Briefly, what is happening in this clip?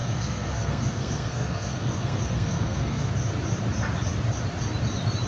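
Insect chirping in a steady, even, pulsing rhythm.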